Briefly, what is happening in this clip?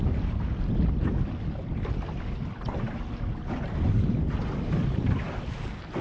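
Wind buffeting the microphone and choppy water slapping against an aluminium jon boat's hull as it moves slowly across a reservoir.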